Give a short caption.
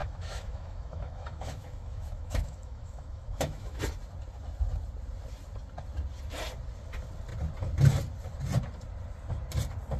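Scattered knocks and clicks.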